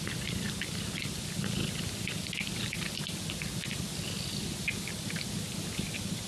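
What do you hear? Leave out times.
A cat eating small dry treats out of a hand: faint, sharp crunches of the kibble, irregular and coming in short clusters.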